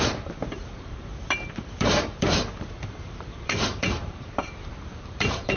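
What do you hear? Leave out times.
Kitchen knife cutting vegetables on a wooden cutting board: a slow, irregular series of sharp knocks, several coming in quick pairs.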